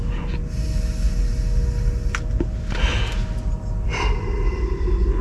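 A person drawing a long hit through a vape cartridge pen, then breathing the vapour out about two and a half seconds in.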